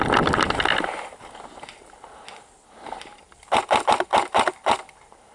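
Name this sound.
brush rustling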